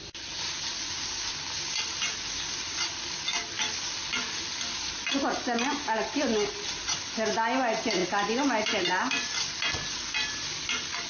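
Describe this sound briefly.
Sliced onions and chopped tomatoes sizzling in oil in a stainless steel pan, stirred with a spatula that clicks and scrapes against the metal.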